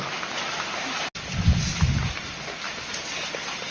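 Steady rain falling and pattering on wet ground and roofs. There is a brief sudden break a little over a second in, followed by a short low rumble.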